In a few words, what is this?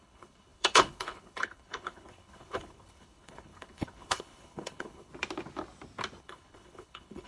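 vacuum cleaner casing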